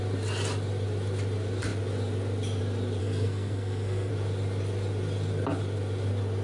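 Steady low mechanical hum with two sharp clicks, one about one and a half seconds in and another about five and a half seconds in.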